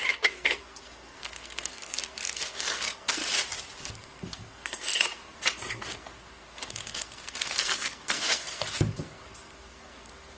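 Crinkling and rustling of packaging being handled, in irregular bursts, with a light thump near the end.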